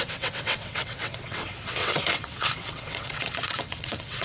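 A knife cutting lengthwise through a watermelon's rind and flesh, with a run of crackles as the melon splits open and a louder crack a little over one and a half seconds in.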